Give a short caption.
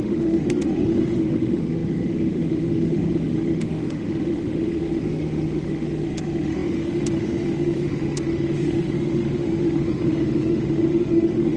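Steady engine drone and rumble of a Boeing 737-800's CFM56 engines, heard from inside the passenger cabin while the airliner taxis on the ground.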